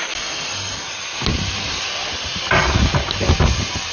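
Bernzomatic propane hand torch burning with a low, steady hiss while a spark plug is held in the flame to burn off carbon. A single sharp click comes about a third of the way in, and the last part holds a run of knocks and rattles from the pliers and plug being handled.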